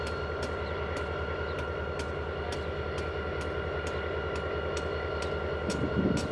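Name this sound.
diesel locomotive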